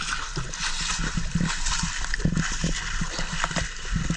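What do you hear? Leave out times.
Seawater splashing and sloshing at the waterline as a mesh net bag is hauled up through the surface, water pouring from the mesh.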